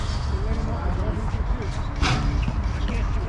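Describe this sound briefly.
A basketball bouncing and dribbling on an outdoor hard court, in scattered sharp knocks, with players' distant voices and calls.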